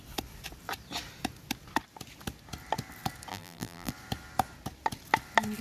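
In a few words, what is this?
knife chopping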